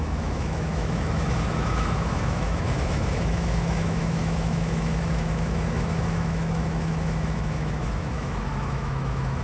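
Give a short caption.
2016 Ford Focus RS's turbocharged 2.3-litre four-cylinder engine heard from inside the cabin while driven hard through corners, its note rising and falling as the throttle goes on and off, over steady road noise.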